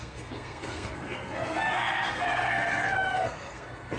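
A faint, single drawn-out bird call, plausibly a rooster crowing, about two seconds long, starting about one and a half seconds in, with a short break before a longer held final note.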